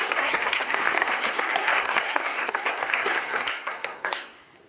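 Audience applauding, the clapping fading away about four seconds in.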